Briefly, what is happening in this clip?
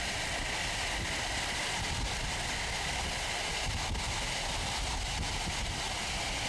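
Steady road noise from a moving vehicle, with wind buffeting the microphone.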